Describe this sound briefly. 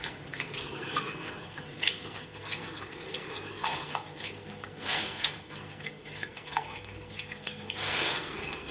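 Wire whisk beating a raw egg in a ceramic bowl.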